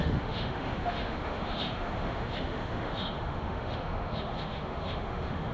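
Birds chirping in short, high, slightly falling notes, repeating irregularly about once or twice a second, over a steady rushing background noise.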